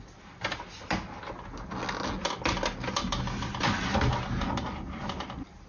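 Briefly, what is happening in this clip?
Light plastic clicks, taps and rubbing as a plastic toy figure is handled and seated on a toy treehouse playset's swing.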